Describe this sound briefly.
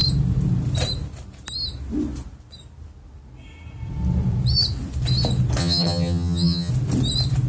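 Young pigeons in the nest squeaking in short, high peeps again and again, with fluttering wings.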